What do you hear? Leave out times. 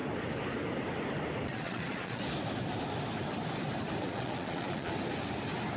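Steady rushing of river water.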